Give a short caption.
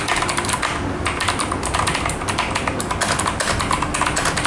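Fast typing on a mechanical keyboard with clicky blue switches: a dense, irregular run of sharp key clicks.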